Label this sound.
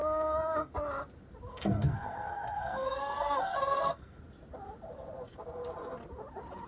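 chicken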